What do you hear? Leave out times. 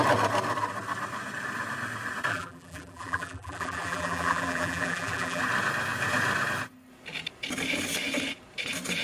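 Lathe gouge cutting the inside of a spinning wood bowl, a steady hissing rasp as long shavings peel off.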